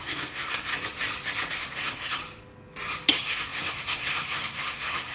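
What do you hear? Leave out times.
Chopsticks scraping around the bottom of a stainless steel pot as a milk-and-flour ice cream base is stirred over low heat to thicken it. The rasping is continuous, broken by about six brief pauses.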